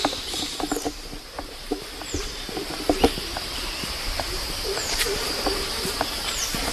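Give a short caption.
Irregular footsteps on a dirt road under a steady high drone of insects.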